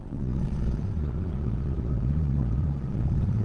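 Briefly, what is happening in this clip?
Outboard motor on a small inflatable boat running at low throttle.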